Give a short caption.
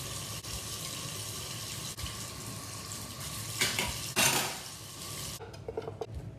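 Kitchen tap running into a stainless steel sink while a plastic citrus juicer is scrubbed with a sponge and rinsed.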